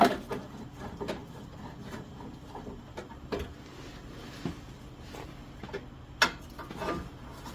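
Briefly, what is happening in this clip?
Scattered clicks and clinks of a hand tool loosening the bolts on a snow thrower's engine cover.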